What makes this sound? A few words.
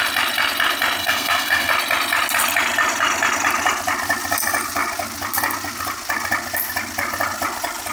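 tractor engine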